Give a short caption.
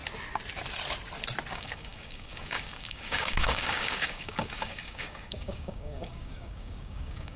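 Dry branches and sticks cracking and rustling as they are pulled and snapped off a pile of dead wood for firewood.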